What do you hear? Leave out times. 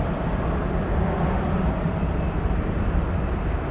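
Jet airliner passing close by: the loud engine noise carries a whine that slowly falls in pitch as the aircraft goes past.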